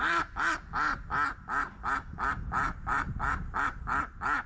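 Domestic duck quacking in a steady run of about fourteen quacks, roughly three a second.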